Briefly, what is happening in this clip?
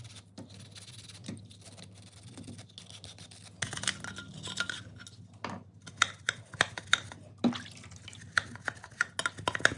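Plastic drill housing parts being scrubbed with a brush in a stainless tray of dirty degreaser.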